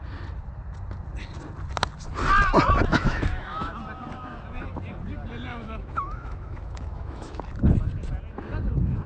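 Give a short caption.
Steady low rumble of wind and movement on a body-worn GoPro microphone, with two brief distant shouts from players and a few sharp clicks.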